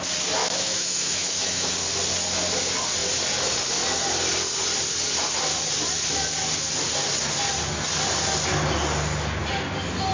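Compressed-air paint spray gun hissing steadily as it sprays, with a few brief dips near the end where the spray eases off.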